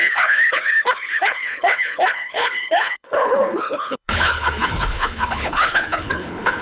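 People laughing in quick, repeated ha-ha pulses. The sound cuts out briefly about four seconds in, and a second bout of laughter follows over a low hum.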